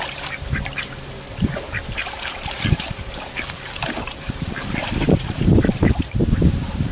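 A white domestic duck quacking while it and a dog move about in shallow pond water, with splashing and sloshing that grows louder in the second half.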